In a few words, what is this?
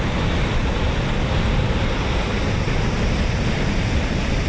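waterfall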